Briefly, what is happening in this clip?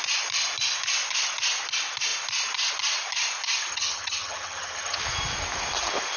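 Summer forest ambience dominated by insects: a steady high-pitched buzzing drone.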